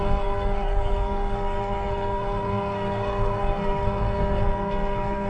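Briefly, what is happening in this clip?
GippsAero GA8-TC320 Airvan's turbocharged Lycoming six-cylinder piston engine idling steadily on the ground, its propeller turning, as an even hum with several held tones.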